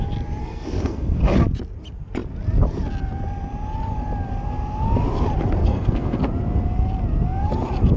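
Electric skateboard with a single 6374 motor riding over concrete: wheels rumbling on the surface under a thin motor whine that wavers and rises with speed. A few sharp knocks, the loudest about one and a half seconds in and near three seconds, as the wheels hit joints in the concrete.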